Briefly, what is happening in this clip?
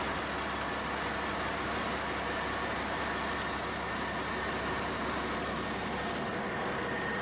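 Cummins 8.3-litre inline-six diesel running at a steady idle just after firing up on a cold start, at about 40 degrees.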